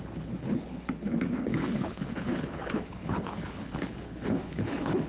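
Hands handling and rubbing latex party balloons, a clear 12-inch balloon with red and white balloons inside it, making irregular short rubbing and rustling noises as the balloon necks are worked free for tying.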